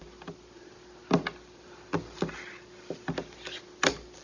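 Baby clothes being folded and handled: several short, soft bumps and rustles, the sharpest about four seconds in, over a faint steady hum.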